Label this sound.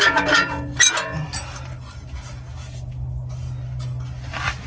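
exhaust pipe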